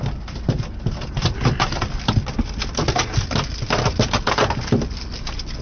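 Spinning reel being cranked while a hooked bluefish is fought on a bent rod: irregular clicks, a few a second, over a steady low rumble.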